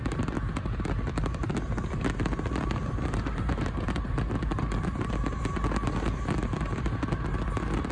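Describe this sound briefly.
Aerial fireworks barrage: a dense, unbroken run of shell bursts and crackle, loud throughout with no pauses.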